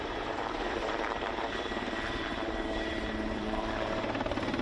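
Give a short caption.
Military attack helicopter flying and manoeuvring in a display, its rotor and engine noise steady.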